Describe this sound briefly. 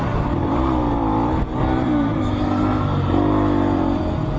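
Motorcycle engine heard from on board, revving up and down repeatedly as the bike accelerates and eases off.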